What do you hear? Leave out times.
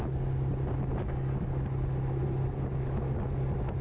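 Wind noise on a microphone riding on a towed trailer at road speed, over a steady low drone of road and tyre noise. Short rattles and knocks from the trailer run throughout.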